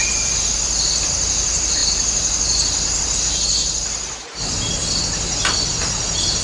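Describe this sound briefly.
Steady chirring of insects such as crickets, with a regular pulsed chirp.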